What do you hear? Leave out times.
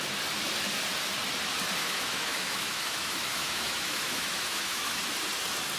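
Model trains running on the layout's track: a steady, even whirring hiss of small wheels and motors on the rails.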